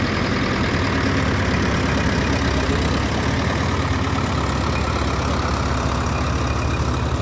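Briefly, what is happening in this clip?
Doe 130 double tractor's twin Ford 5000 diesel engines running steadily.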